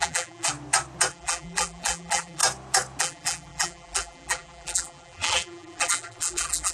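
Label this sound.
ratchet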